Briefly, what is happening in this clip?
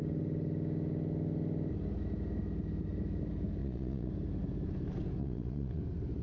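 Motorcycle engine running on the road, heard from the handlebar with wind and road noise.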